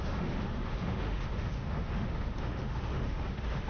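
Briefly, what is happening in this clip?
Steady wind rumble buffeting the microphone of a moving camera.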